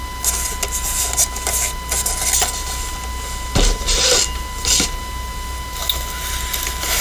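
Hands rummaging in a cardboard shipping box and handling boxed figures: faint scattered rustling and scraping of cardboard and packaging, with a soft knock about four seconds in.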